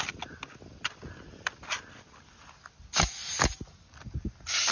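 Pneumatic coil roofing nailer fastening ridge cap shingles: a few sharp clacks, then louder blasts about three seconds in and near the end.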